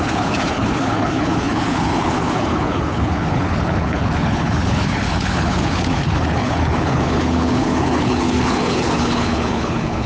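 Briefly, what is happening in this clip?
Zurich city trams running on street track through a junction, a steady rumble of wheels and motors.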